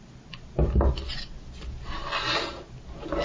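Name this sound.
baking tray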